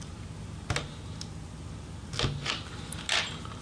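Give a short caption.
Sharp plastic clicks and snaps from a Lenovo ThinkPad T470's display bezel being pried away from the LCD back cover with a thin tool and fingertips.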